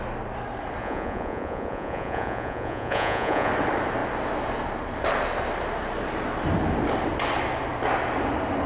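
Ice hockey play: skates scraping the ice under a steady rink din, broken by about six sharp cracks of sticks and puck striking sticks and boards. Near the end a referee's whistle blows, stopping play.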